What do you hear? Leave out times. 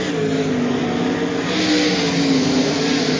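A field of 410 sprint cars' V8 engines running together as the cars circle a dirt oval. The pitch rises and falls continuously as the pack goes around.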